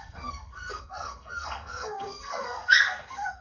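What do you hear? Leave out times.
Newborn Australian Shepherd puppies whimpering and squeaking in many short, rapid cries.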